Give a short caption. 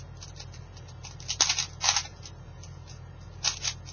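4x4x4 puzzle cube being turned rapidly by hand in a speedsolve.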